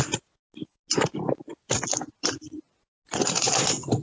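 A run of irregular sharp clicks and light knocks, several in quick little clusters, with a longer rattling cluster near the end.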